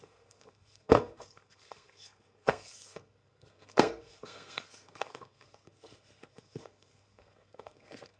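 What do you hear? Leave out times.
A fabric school backpack being handled and packed: scattered rustling and handling noise, broken by a few sharp thuds.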